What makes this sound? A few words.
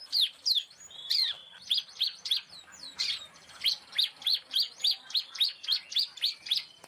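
prinia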